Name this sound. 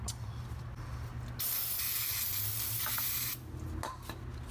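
spray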